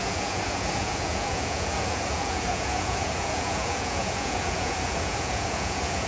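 Floodwater rushing fast through a street: a steady, unbroken noise of churning water.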